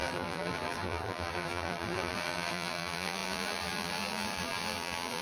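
Vida Sana high-power heated blender running steadily on its soup program, its six-blade assembly chopping whole tomatillos, onion and chiles in water into a smooth sauce.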